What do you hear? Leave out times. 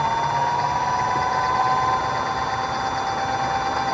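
Milling machine spindle turning a drill bit, cross-drilling through the pulley hub and shaft for a pin.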